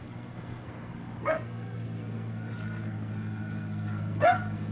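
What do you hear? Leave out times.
A dog barking in several quick runs of short barks over the steady low hum of a vehicle engine.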